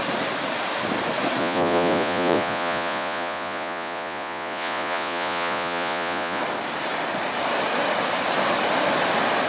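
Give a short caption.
Rough sea surf breaking on a sandy beach.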